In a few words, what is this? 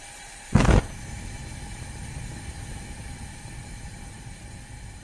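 mechanical hum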